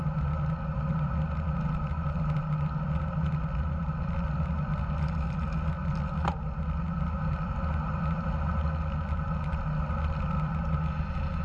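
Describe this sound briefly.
Steady wind and road noise from a road bike moving along, picked up by a handlebar-mounted camera.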